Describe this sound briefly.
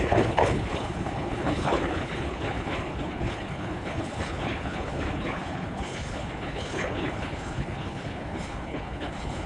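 JR 211 series electric commuter train pulling in alongside the platform.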